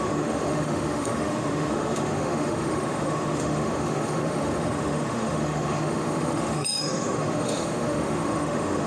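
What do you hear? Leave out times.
Steady background hum with occasional sharp metallic clicks as the steel parts of a CVT drive pulley (variator) are handled.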